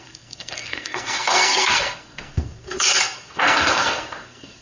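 Cutlery and a plate clinking and scraping on a kitchen counter, as a few short scrapes and knocks.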